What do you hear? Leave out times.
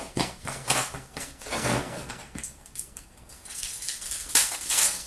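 Cardboard hobby box and foil trading-card packs being handled, with irregular rustling and crinkling of the wrappers.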